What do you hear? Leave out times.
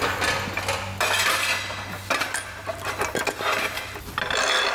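Pneumatic shop tool on an air hose running in bursts.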